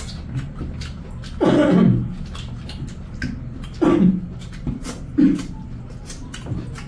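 Close-up eating sounds: fingers mixing rice and curry on steel plates, with lip-smacking and chewing as small clicks throughout. Three short, loud voice sounds (grunts or coughs) from the eaters stand out about two, four and nearly five and a half seconds in, each falling in pitch.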